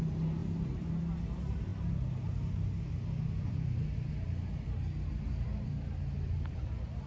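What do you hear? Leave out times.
Town street ambience: car traffic rumbling on the street beside a pedestrian square, swelling and fading as vehicles pass, with indistinct voices of passers-by.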